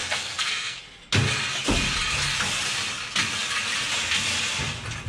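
Metal scrap, wire-mesh shelving racks and poles, clattering and crashing as it is thrown out of the back of a van onto a scrap heap, with a sharp crash near the end.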